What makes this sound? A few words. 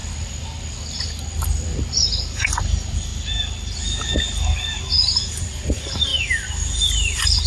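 bird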